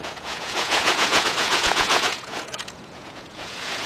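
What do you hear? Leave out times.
A rice package shaken close to the microphone, rustling and crackling in several bursts.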